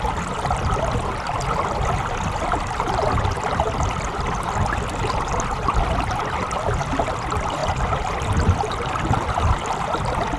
Chaumont-Gistoux, Belgique - The Train river
The Train river, recorded underwater, in a very bucolic landscape.